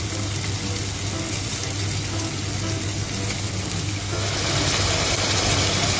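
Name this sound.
frying food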